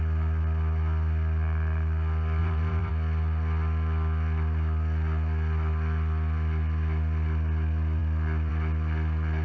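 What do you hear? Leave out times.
Pressure washer running while its lance sprays water onto a car's paintwork, a loud steady hum.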